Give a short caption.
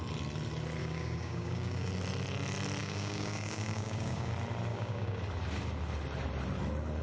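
Steady low drone of motors running.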